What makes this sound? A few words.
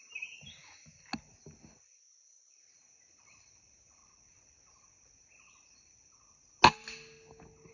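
air rifle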